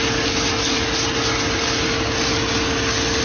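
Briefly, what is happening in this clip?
Car-wash machinery running with a steady hum, along with the hiss of foam and water being sprayed onto a car.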